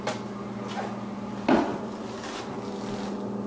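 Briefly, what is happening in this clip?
Wooden pantry cupboards with rotating pull-out shelves being handled.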